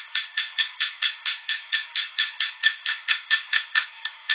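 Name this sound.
hammer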